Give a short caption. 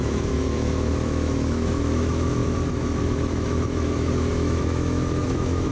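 Racing kart engine running near full throttle, its pitch creeping slowly upward.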